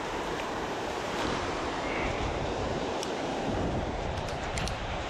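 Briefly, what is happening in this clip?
Ocean surf washing and breaking in shallow water, a steady rushing noise.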